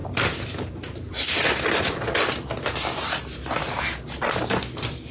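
Rustling and crinkling of wrapping being handled, in short scrapes, with a sharp click just under half a second in and a denser run of crinkles about one and a half seconds in.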